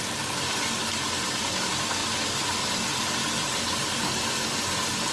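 Pot of tinola chicken soup boiling steadily, an even bubbling noise over a faint steady low hum.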